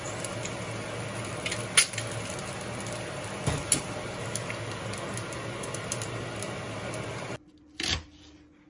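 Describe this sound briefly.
An egg frying in hot oil in a nonstick pan, a steady sizzle with occasional sharp pops over the hum of an induction hob.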